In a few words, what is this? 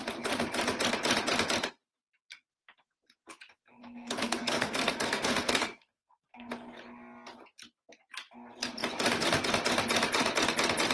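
sewing machine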